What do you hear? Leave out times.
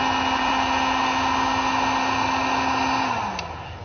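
Heat gun blowing hot air to shrink heat-shrink tubing over freshly soldered switch wires.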